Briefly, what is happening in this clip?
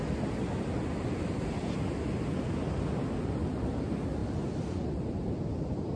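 Steady wind rumbling on the microphone over the rush of breaking ocean surf.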